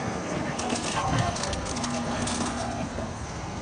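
Distant shouting and talking of rugby players and spectators over steady outdoor background noise, with a scatter of faint crackles in the middle.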